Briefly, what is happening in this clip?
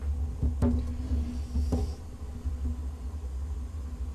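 Steady low rumble of portable butane gas burners under large pots of boiling ramen.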